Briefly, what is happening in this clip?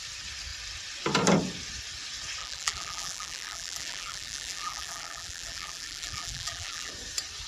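Chopped chicken and mushrooms sizzling in a pan while a spoon stirs them, clicking and scraping against the pan many times.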